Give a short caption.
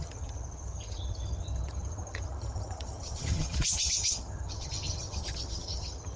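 Birds chirping over a steady high insect drone in forest, with three dull thumps as wooden shelter poles are handled.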